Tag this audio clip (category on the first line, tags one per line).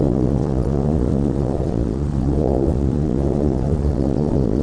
Soundscapes > Nature
soundscape
Dendrophone
nature
data-to-sound
weather-data
phenological-recording
artistic-intervention
modified-soundscape
raspberry-pi
alice-holt-forest
field-recording
sound-installation
natural-soundscape